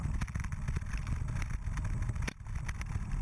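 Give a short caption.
Wind buffeting the microphone of a camera mounted on a mountain bike riding fast, with tyre noise on a wet paved road.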